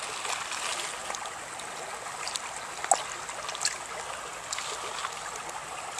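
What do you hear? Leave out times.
Shallow stream running over a gravel and pebble bed, a steady trickling, with a few light clicks.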